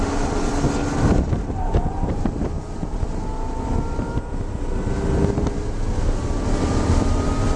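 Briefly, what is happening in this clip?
BMW E36 M3's straight-six engine heard from inside the cabin under hard track driving, its pitch climbing again and again as it revs up and dropping at each shift or lift, over heavy road and wind noise.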